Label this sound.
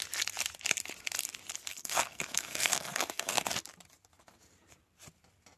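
card pack wrapper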